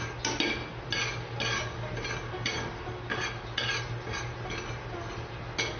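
Flat metal spatula scraping and stirring whole spice seeds in a non-stick frying pan, in repeated strokes roughly two a second with a short pause near the middle, over a steady low hum.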